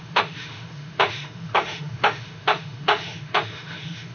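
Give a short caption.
Chalk tapping on a blackboard while writing.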